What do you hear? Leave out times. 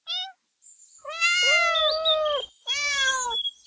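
House cats meowing: about four meows, two of them overlapping, the last one long and falling in pitch.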